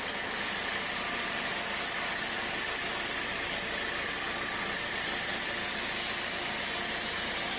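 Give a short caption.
Band sawmill running with its blade cutting lengthwise through a plank of hard acacia wood: a steady mechanical drone with a strong high-pitched band.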